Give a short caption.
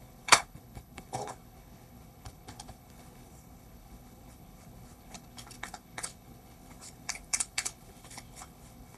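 Scattered light taps and clicks of ink-distressing tools.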